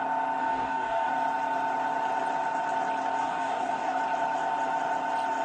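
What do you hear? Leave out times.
Table saw motor running with a steady whine.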